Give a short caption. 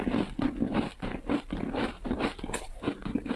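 A mouthful of frozen ice bar being chewed up close.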